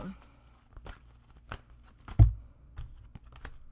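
A deck of tarot cards being shuffled by hand: a run of light, papery clicks and flicks, with one low thump about halfway through.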